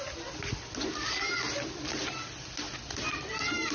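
Cooking utensils clicking and scraping against a wok while a stir-fry of sea snail meat and vegetables is stirred, with voices in the background.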